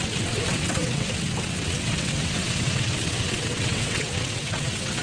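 Chicken leg pieces (tangdi kabab) sizzling steadily on a flat black griddle, with a steady low hum underneath.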